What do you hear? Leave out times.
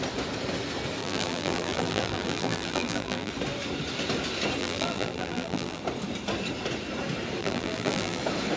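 Diesel-hauled passenger train rolling past close by: a steady rumble with the clickety-clack of steel wheels over the rail joints.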